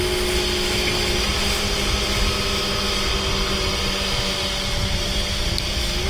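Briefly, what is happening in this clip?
Boat engine running steadily under way.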